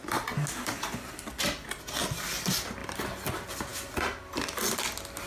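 Cardboard box being opened by hand: top flaps pried up and cardboard packing pulled aside, giving irregular rustling, scraping and soft clicks of cardboard.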